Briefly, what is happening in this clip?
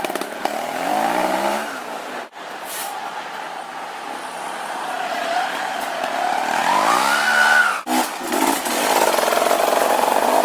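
Off-road motorcycle engines revving up and down as the bikes are ridden slowly over rough, muddy ground. The sound comes in short stretches joined by abrupt cuts.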